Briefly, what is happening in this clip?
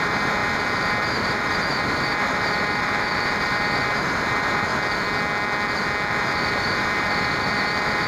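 Electric pusher motor and propeller of a Bixler foam model plane running steadily in cruise, heard from on board as an even, noisy drone with a steady whine and rushing air.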